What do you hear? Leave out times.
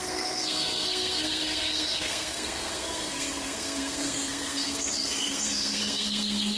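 Ambient nature soundscape.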